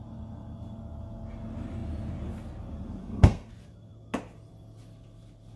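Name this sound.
refrigerator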